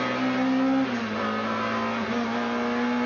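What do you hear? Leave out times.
BMW M3 2.5 Group A race car's four-cylinder engine heard from inside the cockpit, running hard. After a steady opening.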